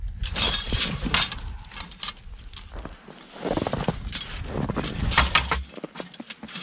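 Irregular crunching of snow and rustling of spruce branches, with sharp clicks and scrapes, as a snow-covered barrel cubby trap set is handled by hand.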